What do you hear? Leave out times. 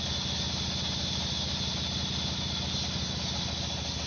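Large belt-driven band saw running and cutting lengthwise through a red mahogany slab: a steady, loud low drone from the saw's drive with a constant hiss of the blade in the wood.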